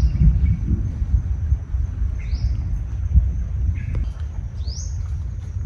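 A forest bird calling: three short rising whistled notes about two and a half seconds apart, with a shorter lower note between the last two, over a steady low background rumble.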